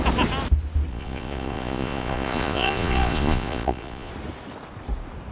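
Rushing whitewater and wind buffeting the microphone as stand-up paddleboards ride a breaking wave; the rush drops off sharply about half a second in. Brief calls or a whoop from a rider come about two and a half seconds in.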